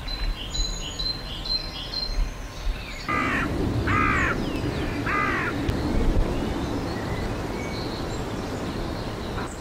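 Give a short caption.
Birds calling in open country.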